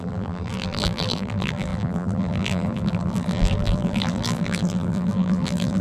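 Water sloshing and splashing in an ice-fishing hole as a brown trout is held in it by hand, with scattered small clicks, over a steady low hum.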